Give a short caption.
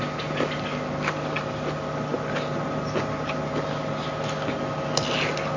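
Close-up eating sounds: steady chewing with scattered crisp bites and crunches of raw vegetables and spicy seafood papaya salad.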